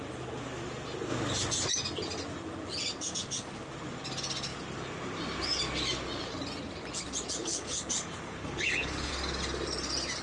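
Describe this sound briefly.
A flock of caged lovebirds chirping: short, sharp, high-pitched chirps and chatter scattered throughout.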